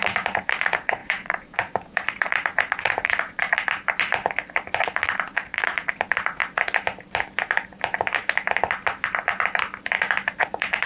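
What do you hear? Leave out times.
Fast, continuous typing on a LEOBOG Hi75 aluminium-case 75% mechanical keyboard: a dense stream of keystroke clacks that starts abruptly.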